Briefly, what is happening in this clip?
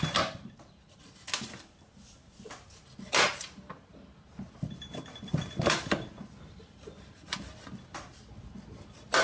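A knife cutting a lemon into pieces on a cutting board.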